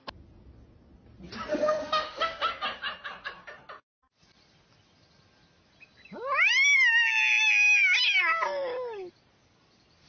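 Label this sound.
cat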